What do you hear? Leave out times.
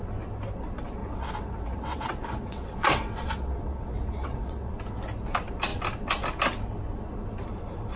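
Scattered clicks and knocks of plastic and metal parts as the opened chassis of a cassette boombox is handled.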